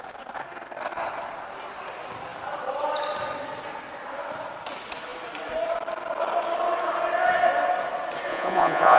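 Wheelchair basketball game sounds in a gym: a basketball bouncing on the hardwood court amid indistinct voices echoing in the hall, louder in the second half.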